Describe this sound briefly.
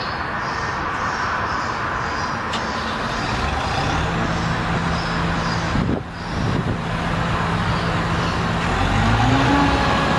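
Perkins diesel engine of a Hyundai HR70C-9 single-drum compaction roller running steadily as the machine drives.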